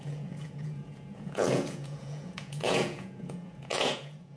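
White slime squeezed and folded in the hands, giving three sharp, clicky pops roughly a second apart as trapped air bursts out, over a faint steady low hum.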